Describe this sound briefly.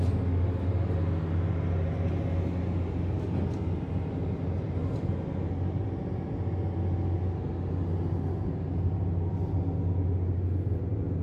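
Atlas Copco PowerROC T35 drill rig's diesel engine running steadily with a deep hum.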